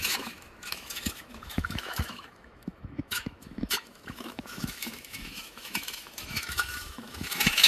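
Metal sand scoop digging into wet sand and gravel: irregular scrapes and knocks of stones against the scoop, loudest about seven and a half seconds in.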